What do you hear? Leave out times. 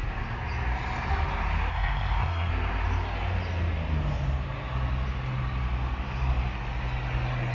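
Street traffic.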